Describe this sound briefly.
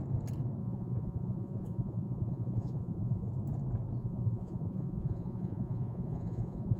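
Steady low rumble of a car's engine and tyres, heard from inside the cabin while driving, with a few faint clicks or rattles now and then.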